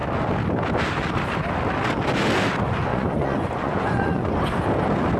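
Strong tropical-storm wind buffeting a handheld microphone in a steady, loud rush, with surf breaking underneath.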